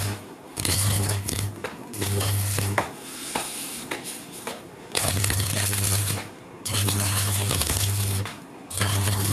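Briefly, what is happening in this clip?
Electric arc welding.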